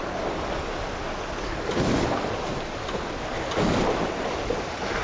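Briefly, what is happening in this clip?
Tornado racing catamaran sailing: a steady rush of water and wind.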